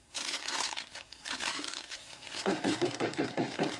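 Newspaper and paper bags crumpling and rustling as they are handled, in quick irregular bursts. About two and a half seconds in, a fast, evenly repeated pulsing tone joins it.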